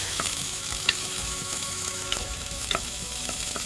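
Sliced onions sizzling steadily as they soften in a little oil or ghee in a pot. A wooden spoon stirs them, scraping and knocking against the pot every second or so.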